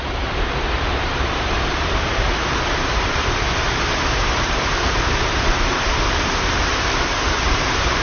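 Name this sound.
waterfall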